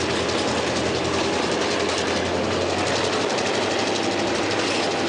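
Diesel freight locomotive passing with its engine running and steady rail noise from the wheels. The low engine hum fades about three and a half seconds in as the freight cars follow.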